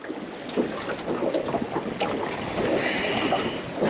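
Wind and water noise around a small aluminium boat, with scattered light knocks and a brief higher whirr about three seconds in.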